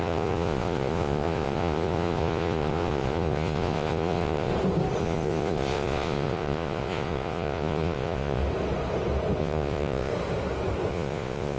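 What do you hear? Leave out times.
Osaka Municipal Subway Midosuji Line 21 series train running, heard from inside the car.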